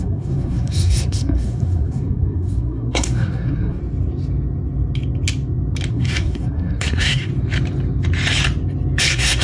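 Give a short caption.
Plastic toy parts and cardboard packaging being handled and unpacked by hand.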